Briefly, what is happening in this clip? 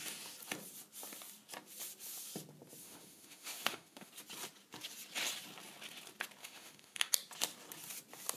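Stiff cardboard paper being folded into accordion pleats by hand: irregular rustling and crinkling, with short sharp scrapes as fingers press the creases flat against the tabletop.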